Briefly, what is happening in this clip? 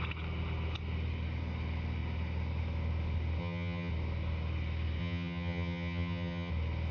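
Small single-engine propeller plane's engine and propeller droning steadily, heard from inside the cabin in flight. There are a few brief knocks.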